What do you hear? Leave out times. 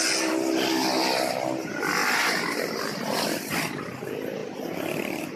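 Several small motorcycles' engines revving as the bikes ride past one after another, the pitch rising and falling with each pass.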